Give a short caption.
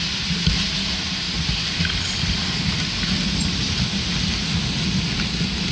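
Model railway train running on the track: a diesel locomotive model hauling a train of flatcars, its wheels rolling over the rails with a steady rushing hiss and rumble.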